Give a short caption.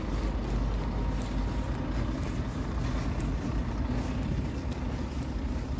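Heavy trucks' diesel engines idling, a steady low rumble.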